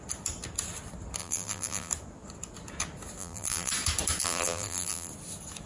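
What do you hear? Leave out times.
Hard plastic clicking and rattling as guide combs are fitted and adjusted on a Beardo trimmer by hand: scattered faint clicks.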